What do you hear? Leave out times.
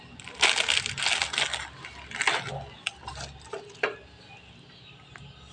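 Metal electric-fan spare parts (shafts, bushings and washers) in plastic bags clinking and rustling as they are handled, in several short bursts of clicks and crinkles.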